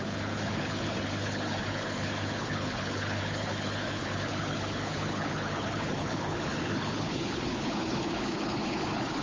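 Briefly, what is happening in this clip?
Allis-Chalmers farm tractor engine running steadily while towing a log across a field.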